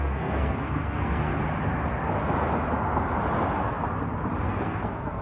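Steady outdoor noise of road traffic, swelling about two and a half to three and a half seconds in as a vehicle passes.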